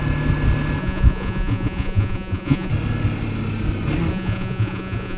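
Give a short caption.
Kawasaki Versys X-300's parallel-twin engine on the move with wind rush.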